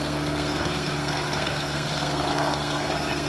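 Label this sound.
mechanical hum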